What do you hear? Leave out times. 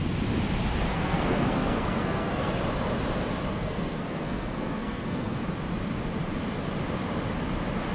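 Ocean surf washing onto a sandy beach, mixed with wind rumbling on the microphone.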